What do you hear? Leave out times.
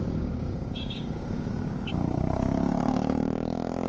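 A line of motorcycles riding past, engines running and revving.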